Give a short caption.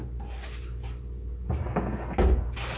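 Kitchen handling sounds: small containers and jars knocking and clinking on a countertop.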